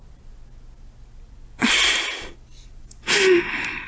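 A woman breathing close to the microphone: a breath about two seconds in, then a sigh that carries a brief touch of voice near the end.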